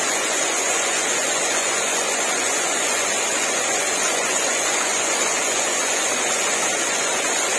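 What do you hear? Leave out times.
Steady rain falling, an even hiss that holds level throughout with no thunder.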